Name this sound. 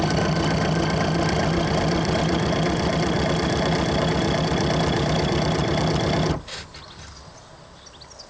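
electric motor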